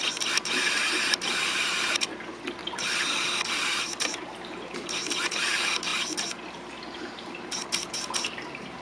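Aquarium water splashing and bubbling, in three bursts of hiss each a second or more long, then quieter with a few sharp clicks near the end, over a steady low hum.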